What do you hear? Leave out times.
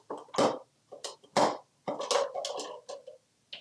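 Plastic toy cups and toy vegetables clattering and knocking on a countertop as an African grey parrot plays with them: irregular clacks and rattles.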